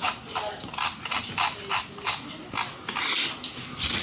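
Keys clicking on an ASUS laptop keyboard as a search is typed, about three keystrokes a second, with one louder press about three seconds in.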